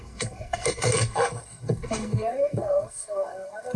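A quick run of sharp clicks and knocks as scissors and paper are handled on a craft table, loudest about a second in, then a voice without clear words for the last second and a half, and a single thump near the end.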